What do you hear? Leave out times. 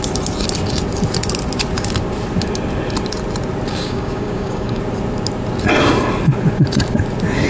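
Light clicks and taps of hard plastic model-kit parts being handled and pressed together, the head of a snap-fit Gunpla model that won't seat.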